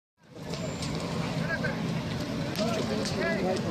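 A large building fire burning with a steady low rumble and sharp crackles and pops, one loud pop a little before three seconds in, starting about half a second in. Voices of people talking come through in the background.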